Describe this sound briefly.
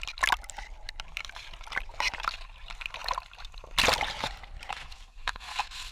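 Water sloshing and splashing right at a camera strapped to a swimming Weimaraner as it paddles and wades through reeds, with many short sharp clicks and scrapes as reed stalks brush past.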